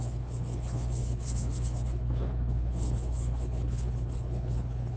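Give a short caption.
Repeated scratchy strokes of an artist's drawing tool rubbing across the work surface, coming in runs with brief pauses, over a steady low hum.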